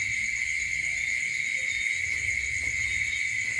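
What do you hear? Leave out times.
Steady, continuous high-pitched chorus of night insects, with a faint low rumble underneath.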